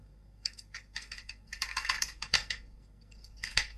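Small plastic clicks and rattles of an ultrasonic pest repeller's plastic housing and circuit board being handled and worked apart by hand: a run of clicks from about a second in, and another cluster near the end.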